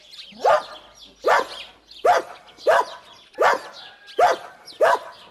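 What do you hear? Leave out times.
A dog barking.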